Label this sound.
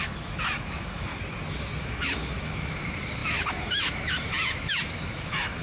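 birds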